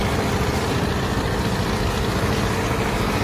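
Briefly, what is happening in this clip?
Large engine of the Bentley-engined custom Porsche 911 Targa running at speed, a steady heavy drone mixed with road and wind noise.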